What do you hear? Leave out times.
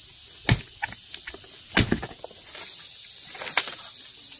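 Round forest fruits being cut and snapped off a large bunch.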